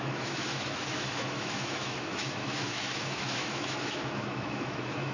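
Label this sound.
mechanical hum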